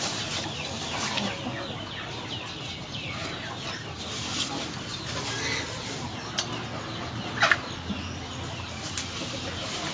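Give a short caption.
Chickens.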